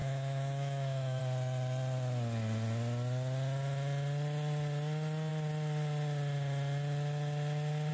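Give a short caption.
Husqvarna two-stroke chainsaw running at full throttle, its chain cutting through a thick upright log round.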